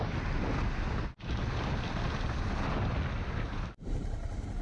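Wind rushing over the microphone of a camera on a moving motorcycle, with the bike's running drowned in the rush. The sound drops out briefly twice, about a second in and again near the end.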